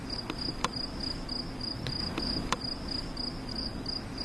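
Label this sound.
cricket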